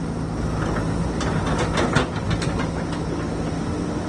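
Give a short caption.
JCB backhoe loader's diesel engine running steadily while the backhoe works. Scattered sharp knocks come from the bucket working among the rocks.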